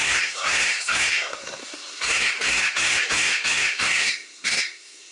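Duck call blown by hand, imitating duck quacking: runs of quacks broken by short pauses, going into a continuous loud run near the end.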